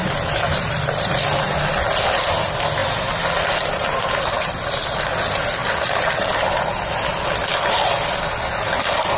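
Silicone spatula stirring chopped meat, sausage, tomatoes and herbs in an aluminium pressure cooker: soft, quiet mixing with a few faint scrapes.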